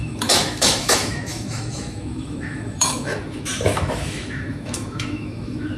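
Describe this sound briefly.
A metal spoon and snail shells clinking against glass bowls: scattered sharp clinks, a few ringing briefly.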